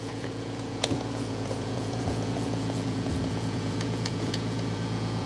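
A California Air Tools quiet electric air compressor runs with a steady hum. There is a sharp click about a second in and a few light ticks later.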